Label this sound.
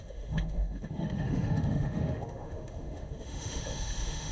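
ambient sound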